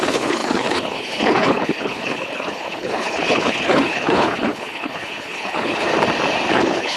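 A moving passenger train's running noise: a steady rush of wind and rumble, with occasional knocks from the wheels and coach. The high hiss drops away about a second in.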